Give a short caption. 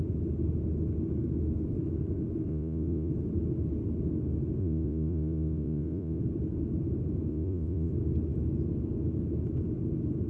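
Steady, low-pitched cabin noise of a Boeing 737-800 in its climb after takeoff: the two CFM56-7B24 engines and airflow heard from a window seat near the wing.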